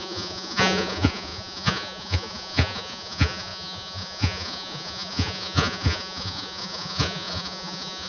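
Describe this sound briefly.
Basketball dribbled on a hard outdoor court: a run of short, sharp bounces at a fairly even pace.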